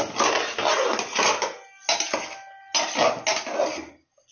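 A metal ladle scrapes and clatters against the inside of an aluminium pressure cooker as a wet semolina halwa mixture is stirred. It comes in several bursts with short pauses, stops briefly near the end, and then starts again.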